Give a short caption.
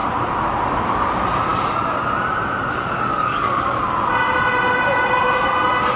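A siren wailing, slowly rising and falling in pitch, over a steady rush of city traffic noise.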